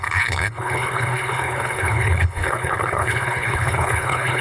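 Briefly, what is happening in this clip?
Paintball markers firing in sharp pops, scattered and sometimes in quick strings, over a steady low rumble picked up by the marker-mounted camera.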